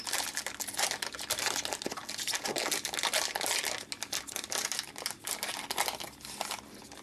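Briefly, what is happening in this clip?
Shiny foil wrapper of an Upper Deck Series One hockey card pack crinkling and crackling as it is handled and opened by hand.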